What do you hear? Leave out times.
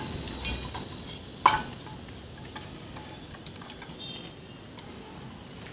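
Metal spoon clinking and scraping in a steel bowl of melted chocolate while a lollipop is coated, with a few sharp clinks.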